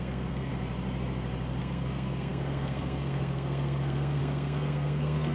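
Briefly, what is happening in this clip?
Diesel 4x4 engine running steadily while driving, a droning hum.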